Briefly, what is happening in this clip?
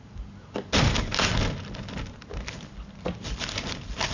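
Clear plastic film crinkling and crackling in irregular bursts as a cat claws and bites at it.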